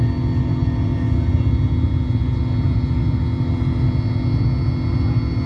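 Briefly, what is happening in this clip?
Mil Mi-17 helicopter in flight, heard inside the cabin: the steady, loud drone of its twin turboshaft engines and rotor, a deep rumble under several steady whining tones.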